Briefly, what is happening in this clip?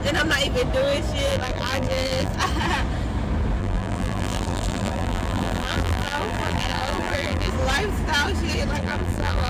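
Steady road and engine rumble inside a moving Honda minivan's cabin, with a woman crying: several drawn-out, wavering wails and sobs over the noise.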